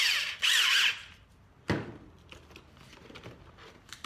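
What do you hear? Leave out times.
Clicks and knocks of a plastic organiser box being opened and sanding discs handled.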